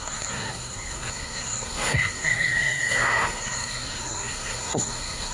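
Outdoor nature ambience: a high insect trill that comes and goes, and a bird's short whistled call about one and a half seconds in. Two short sharp knocks, the first about one and a half seconds in and the other about four and a half seconds in.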